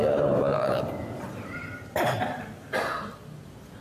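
A man coughs twice into a handheld microphone, a short sharp cough about two seconds in and a second one about a second later, each fading quickly.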